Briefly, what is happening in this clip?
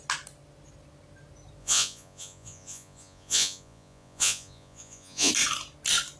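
Close-miked chewing and wet mouth clicks of someone eating rice, fried tilapia and bamboo shoots by hand, irregular and continual.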